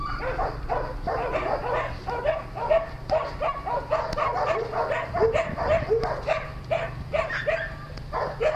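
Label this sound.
dog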